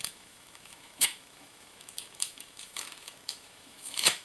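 Sharp clicks and snips of scissors cutting open a paper sticker packet, a handful of separate strokes with the loudest about a second in and near the end.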